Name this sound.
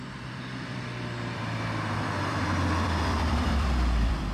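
car engine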